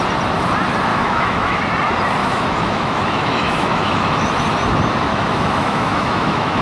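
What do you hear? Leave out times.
Steady din of a common guillemot colony, the birds' massed calls blended with wind and sea noise.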